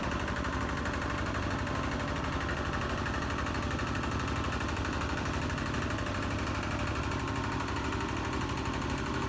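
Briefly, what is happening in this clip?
Single-cylinder diesel engine of a Kubota RT-series two-wheel tractor running steadily while it drives along a flooded track.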